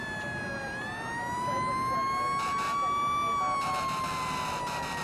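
Fire truck siren sounding a slow wail: the pitch dips, climbs for about two and a half seconds, then falls again. A harsh rushing noise joins over it about four seconds in, and a second, lower siren tone slides down near the end.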